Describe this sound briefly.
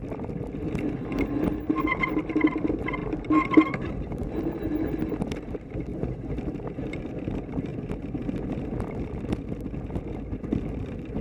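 Mountain bike ridden over snow, heard from an action camera mounted on the front fork.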